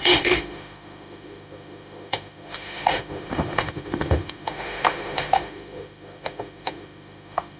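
Screwdriver tip clicking sharply a few times against a ceiling fan's motor-cover screw at the start, then faint scattered ticks and scrapes as the stuck screw is worked at without coming loose.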